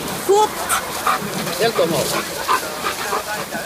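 A Bernese mountain dog giving a short, high yelp about half a second in, followed by a few softer whines as it heels and jumps up at the handler's hand, with a voice faintly under it.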